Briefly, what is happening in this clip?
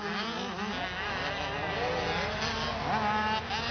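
Motocross bike engines revving hard and easing off as riders go around a dirt track, the pitch rising and falling with the throttle.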